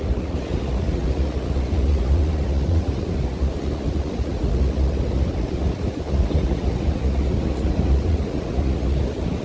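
Ocean surf washing on a sandy beach, mixed with wind buffeting the microphone: a steady low rush that swells and eases without a break.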